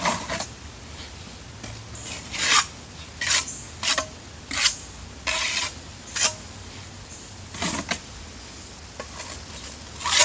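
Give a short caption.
A steel pointing trowel scraping and scooping mortar in a wheelbarrow.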